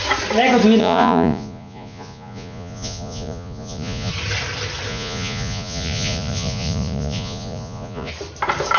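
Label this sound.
water tap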